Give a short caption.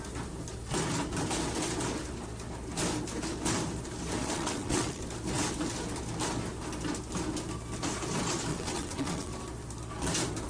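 Fishing boat's engine running with a steady low drone, under repeated sharp slaps and thuds as tuna are flung out of the sea onto the deck.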